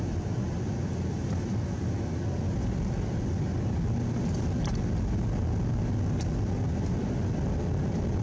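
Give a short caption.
Vehicle driving on a snow-covered road, heard from inside the cabin: a steady low drone of engine and tyres, with scattered faint clicks and ticks.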